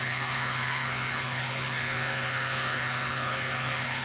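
Corded electric pet clippers buzzing steadily as they shave the fur from a dog's chest around a hot spot.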